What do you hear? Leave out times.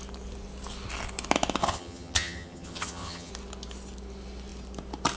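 Fillet knife cutting along a peacock bass's back on a plastic cutting board, with scattered scrapes and crunchy clicks as the blade works over the bones.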